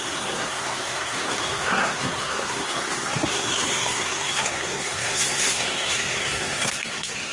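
Steady rush of a flowing stream, with scattered short snaps and rustles from branches and dry bamboo litter being handled.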